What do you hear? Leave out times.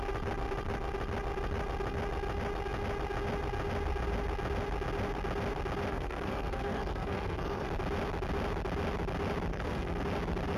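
San Francisco cable car running along its slotted track: steady, even running noise with a constant hum.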